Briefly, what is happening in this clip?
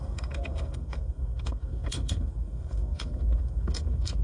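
Small clear plastic case of a micro SD card being handled and opened: scattered light clicks and taps.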